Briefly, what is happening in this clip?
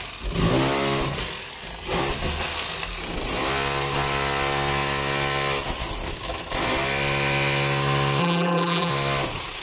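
Corded SDS rotary hammer with a chisel bit chipping plaster and brick off a wall, its rapid blows blurring into a steady, even buzz.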